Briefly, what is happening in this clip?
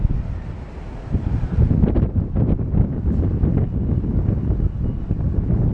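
Wind buffeting the camera microphone in uneven gusts, a rough low rumble that swells and eases several times.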